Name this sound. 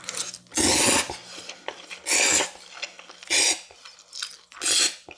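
noodle slurping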